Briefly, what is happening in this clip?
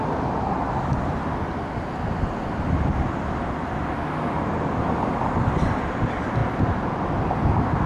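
Steady, even rumble of distant vehicles, with no single event standing out.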